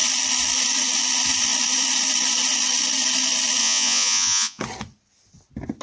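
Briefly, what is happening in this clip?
Ford Model T trembler coil buzzing in a coil tester.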